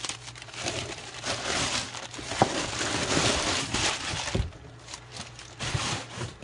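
Brown kraft packing paper crinkling and crackling as paper-wrapped parts are lifted out of a cardboard box, busiest in the first four seconds or so, with a couple of soft knocks later as parts are set down on the bench.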